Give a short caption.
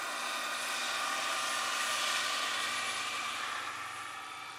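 Turbine-powered RC scale model of a Eurocopter EC135 helicopter flying, its turbine whining over the rotor noise.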